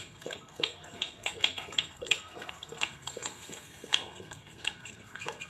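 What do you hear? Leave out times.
Pit bull eating wet food from a steel pot.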